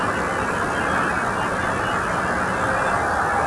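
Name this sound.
crow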